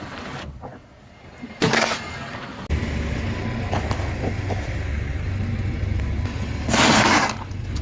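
A car tyre rolling over and crushing food on the ground. There is a sharp crunch about one and a half seconds in, then a steady low rumble of the car from about three seconds, and a longer loud crunch near the end.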